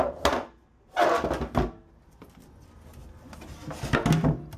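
Knocks and scrapes of a fiberglass deck hatch lid over a boat's live well being handled and shut, in three short bursts.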